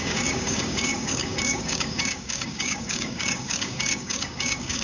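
A CO2 laser cutting machine running as its cutting head travels over the bed, cutting acrylic. It gives a steady machine hiss that pulses rapidly and evenly, about four to five times a second, with a faint high tone switching on and off.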